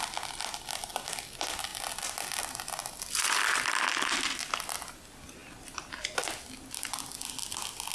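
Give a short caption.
Plastic piping bag crinkling and crackling as it is squeezed, with the whipped cream filling squishing out.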